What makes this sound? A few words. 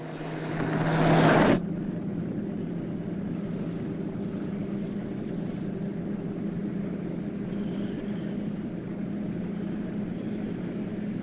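car engine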